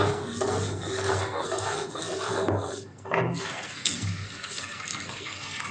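Stone roller (batta) grinding cumin seeds and green chillies on a flat grinding stone (sil): a rough, rasping stone-on-stone scrape. It drops off briefly about three seconds in and then starts again.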